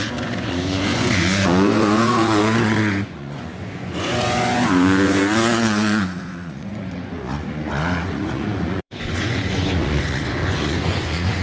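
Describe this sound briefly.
Several motocross bikes racing on the track, their engines revving up and dropping away again and again as they pass.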